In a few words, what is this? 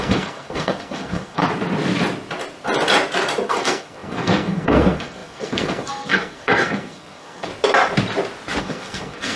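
water tap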